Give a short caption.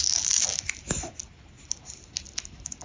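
Sticky crackling and tearing as a thin wooden strip works into a wooden joint of soft, uncured epoxy, which stayed mushy because the resin and hardener were not mixed one-to-one. The sound comes in two spells.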